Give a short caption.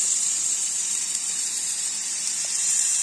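Portable canister gas stove burning with a steady hiss under a cooking pot, over a steady high-pitched buzz.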